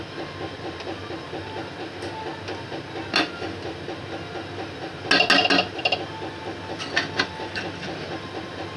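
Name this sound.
spatula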